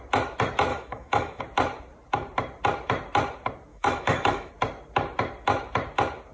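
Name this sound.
taps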